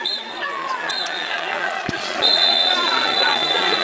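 Several voices of football players and onlookers shouting and talking over one another. There is a sharp knock about halfway through, and a steady high-pitched tone comes in shortly after and holds to the end.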